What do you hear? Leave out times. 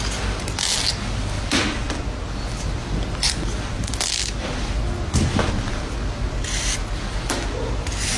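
A knife cutting and scraping a fresh aloe vera leaf.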